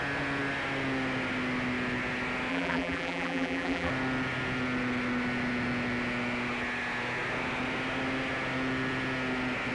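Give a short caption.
RC model airplane's motor and propeller buzzing loudly right in front of the microphone, over a steady rush of wind.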